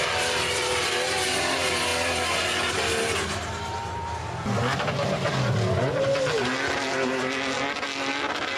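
Off-road SUV engines revving hard, pitch rising and falling as the vehicles power through soft sand. The sound changes abruptly twice, about three and a half and four and a half seconds in.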